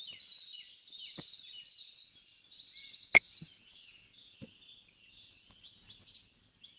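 Small birds chirping and twittering continuously, with a few sharp clicks; the loudest click comes about three seconds in.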